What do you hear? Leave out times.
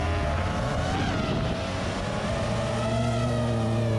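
FPV quadcopter's motors and propellers whining, the pitch wavering up and down with throttle, heard from the drone's onboard camera.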